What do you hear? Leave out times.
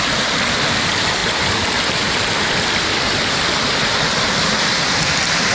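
Water rushing over the rocks and concrete spillway of a small dam, close to the microphone: a steady loud rush.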